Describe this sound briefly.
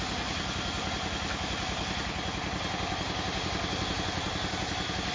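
Large sawmill band saw running steadily as a long wooden plank is fed through the cut. A fast, even mechanical throb from its drive has a thin, steady high whine over it.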